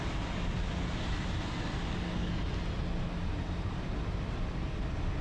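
Suzuki GSX-R125's single-cylinder four-stroke engine running at a steady pitch, with road and wind noise.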